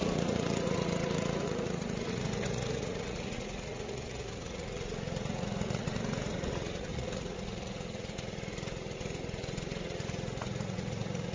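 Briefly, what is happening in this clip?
Small engine of a garden power tool dropping back to a low, quieter run.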